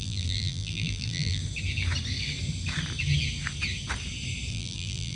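Night insects chirring steadily, crickets among them. A few short high calls that drop in pitch come between about one and a half and three and a half seconds in.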